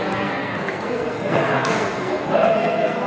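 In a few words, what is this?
table tennis ball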